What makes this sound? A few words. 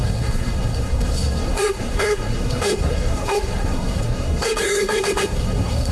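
vehicle horn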